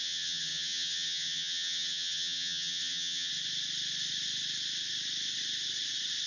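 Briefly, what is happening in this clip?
Steady insect chorus: an even, high-pitched buzzing drone that runs without a break.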